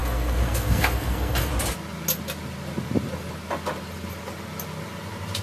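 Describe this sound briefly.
Manual lathe running while a wire brush scrubs the spinning turned metal part, with a scratchy rasp over the motor's low hum.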